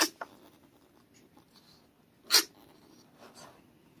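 Very young kitten with a blocked nose from a lingering upper respiratory infection sneezing: a short sharp sneeze at the start and a louder one about two and a half seconds in.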